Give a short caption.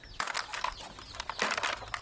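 Axe forged from a car axle chopping a dry dead branch.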